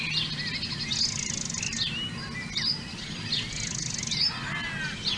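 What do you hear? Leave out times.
Small songbirds chirping over and over, many short high chirps.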